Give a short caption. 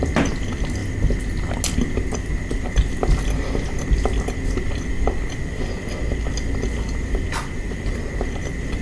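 Close-miked chewing and biting of mutton liver curry with rice, eaten by hand, with soft wet clicks and squishes as fingers mix rice on the plate. A faint steady high tone hums underneath.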